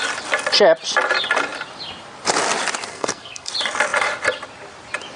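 Crinkling of a plastic Doritos chip bag handled and shaken as chips are tipped out onto a platter, in several short crackly spells.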